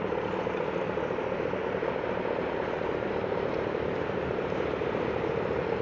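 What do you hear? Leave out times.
Steady engine drone of cargo ships on the river.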